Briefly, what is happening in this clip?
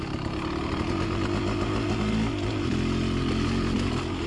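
Beta Xtrainer two-stroke dirt bike engine pulling along a trail, its note rising and falling as the throttle is worked on and off.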